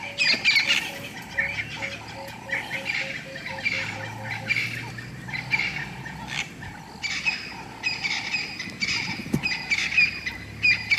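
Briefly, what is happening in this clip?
Animal chirping calls.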